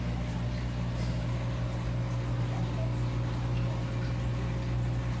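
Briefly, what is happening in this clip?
Steady low hum of an aquarium pump with water circulating, under an even hiss that does not change.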